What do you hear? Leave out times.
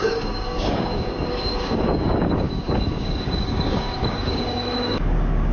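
Car ferry's machinery running with a steady drone and a high whine, echoing in the metal stairwell off the car deck, with footsteps and knocks as people climb the stairs.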